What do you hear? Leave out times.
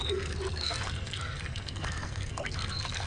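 Shallow stream of water trickling and splashing along a dirt channel.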